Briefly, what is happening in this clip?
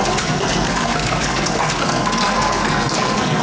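Steady rush of water in a dog's bath, poured and swirling around a wet toy poodle.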